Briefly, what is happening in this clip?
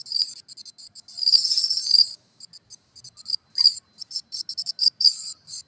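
Insects calling.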